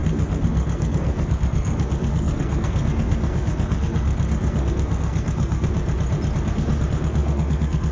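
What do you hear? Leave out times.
Ursus C-330M tractor's two-cylinder diesel engine running steadily at an even speed.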